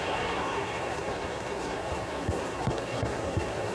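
Steady murmur of a stadium crowd, with four quick sharp knocks a little past halfway, about a third of a second apart, like a tennis player's shoes striking a hard court while running.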